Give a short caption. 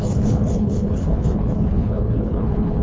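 Car cabin road noise while driving: a steady low rumble of tyres and engine.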